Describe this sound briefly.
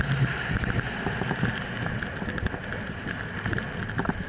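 Snowboard sliding and turning on snow, a steady scraping hiss with many small clicks and knocks, mixed with wind rushing over the pole-mounted action camera's microphone.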